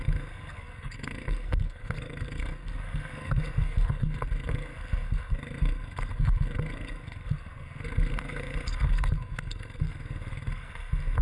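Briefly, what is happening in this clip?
Motocross dirt bike engine revving up and down as it is ridden over a bumpy dirt track, heard close from the rider's camera, with frequent sharp knocks and rattles from the bumps.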